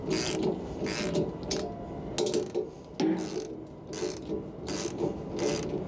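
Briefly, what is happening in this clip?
Hand ratchet wrench clicking through repeated short strokes, irregular single clicks and quick runs of clicks, as studs on a Speed Queen washer's rear trunnion are tightened to press out the bearing housing.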